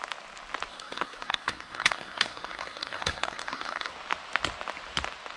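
Light rain: scattered drops landing with irregular sharp ticks over a soft hiss.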